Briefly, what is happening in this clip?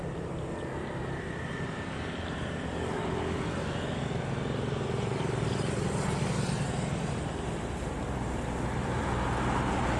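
Long-tail outboard engine of a small boat running at speed, a steady engine drone that swells and fades several times.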